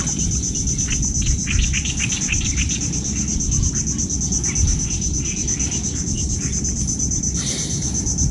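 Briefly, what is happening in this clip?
Steady high-pitched insect trill over a continuous low rumble.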